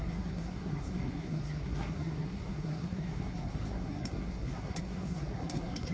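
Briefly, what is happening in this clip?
Steady low rumble of a Boeing 777's cabin as it taxis after landing, its Rolls-Royce Trent engines at idle.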